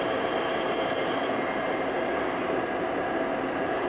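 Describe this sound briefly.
Miyano ANC-45S CNC lathe running: a steady machine whine with several held tones over a dense mechanical noise.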